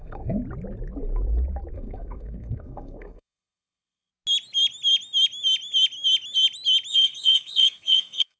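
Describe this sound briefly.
A low underwater rumble.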